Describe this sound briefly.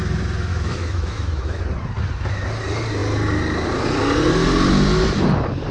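Honda CB500 parallel-twin engine running while the bike is ridden.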